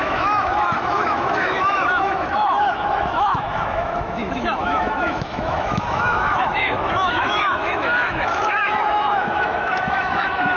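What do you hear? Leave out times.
Footballers' voices calling and shouting on the pitch.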